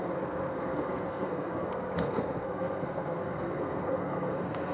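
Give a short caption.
Bicycle rolling along a paved path, heard through a camera mounted on the handlebar stem: steady tyre and wind noise with a faint hum.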